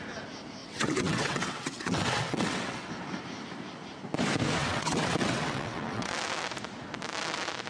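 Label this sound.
fireworks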